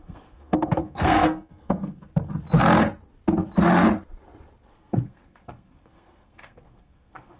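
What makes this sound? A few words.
cordless drill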